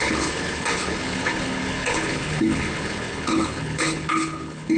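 Steel spoon scraping and clinking against a stainless-steel bowl, about eight sharp metallic clinks, as the last of the batter is scooped into a hot non-stick appam pan. A steady sizzle runs underneath.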